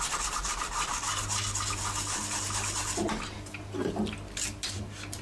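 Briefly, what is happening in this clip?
A stiff-bristled brush scrubbing the solder side of a Commodore C128 power-supply circuit board, making a fast, scratchy rubbing that cleans off flux residue.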